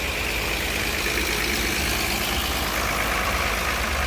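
A large tractor engine running steadily, with a low, even hum.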